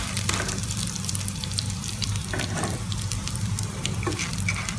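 Dried anchovies sizzling and crackling in a little hot oil in a pan. A spatula stirs and scrapes through them as they toast.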